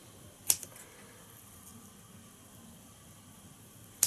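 A single short, sharp snip of small scissors about three-quarters of a second in, trimming off excess material while tying a foam beetle lure; otherwise faint room noise.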